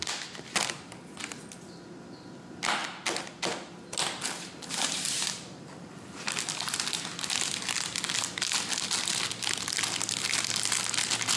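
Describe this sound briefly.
Plastic bubble wrap being handled by hand.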